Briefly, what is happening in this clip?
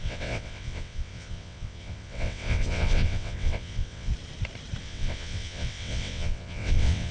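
Mountain bike riding fast down a leaf-covered dirt trail: tyres rushing through the leaves and the bike rattling over bumps, with a run of low knocks and a few heavier thuds.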